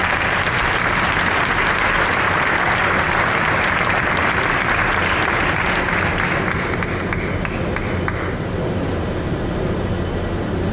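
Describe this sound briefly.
Audience applauding.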